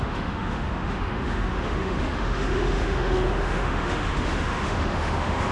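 Steady road traffic noise with a low rumble, a faint hum rising in the middle and fading again, and faint regular footsteps on stone paving.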